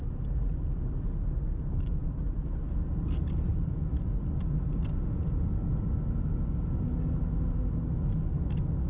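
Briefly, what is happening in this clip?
Car driving along a city road, heard from inside the cabin: a steady low rumble of road and engine noise, with a few brief clicks scattered through it.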